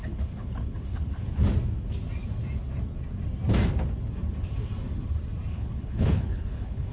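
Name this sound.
funicular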